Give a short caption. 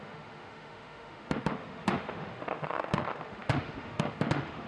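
Aerial fireworks shells bursting.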